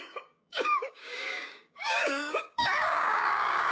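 A man crying with short groaning sobs ("eugh"), three or four separate vocal bursts. Near the end it cuts suddenly to a loud, steady rushing noise.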